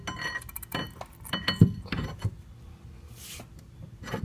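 Steel alignment tool clinking and knocking against the gimbal bearing and engine coupler as it is worked into a Mercruiser Alpha One Gen 2 gimbal housing to check the bearing's alignment. A run of sharp metallic clinks with a short ring, the loudest just under two seconds in, then a brief hiss and a last few knocks near the end.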